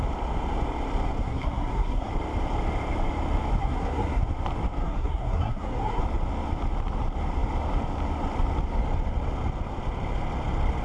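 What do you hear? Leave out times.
Motorcycle riding at road speed: steady wind rush on the microphone over the running engine and tyre noise.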